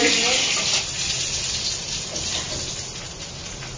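Fish deep-frying in hot mustard oil in a kadhai: a hissing sizzle with scattered crackling pops that gradually dies down.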